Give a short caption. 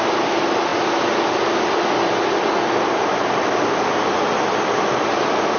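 Ring rolling mill running steadily, a loud, even mechanical rush as a red-hot steel ring is rolled between its rolls.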